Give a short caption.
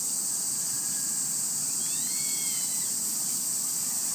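Steady, high-pitched chorus of insects chirring without a break, over a low rustling hiss.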